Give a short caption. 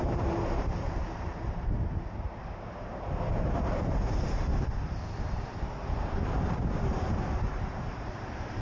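Wind rushing over a bicycle-mounted camera's microphone while riding, with road traffic passing on the highway alongside.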